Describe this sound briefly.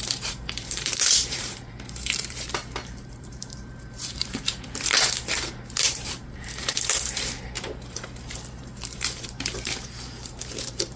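Glossy clear-and-clay slime with beads mixed in, squished, stretched and folded by hand, giving irregular wet pops and clicks, some sharper and louder than others.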